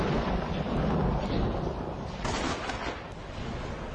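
A thunder-like rumble with a rushing noise, loud at first and slowly fading.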